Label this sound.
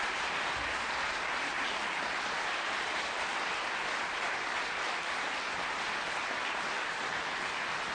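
audience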